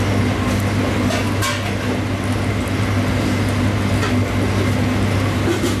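Steady kitchen background noise: a constant low hum with an even hiss, from the lit gas burners and kitchen equipment, with a few faint clicks.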